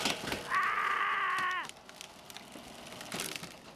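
A garbage truck's compactor crushing a couch: the wooden frame cracks and splinters in a quick cluster of snaps, then a long high creak about a second in, dropping in pitch as it stops, with a few more cracks near the end.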